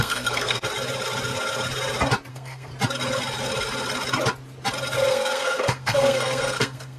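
Juki industrial lockstitch sewing machine stitching a seam in four short runs, stopping and starting again as the fabric is guided around a curve. A steady low hum carries on between the runs.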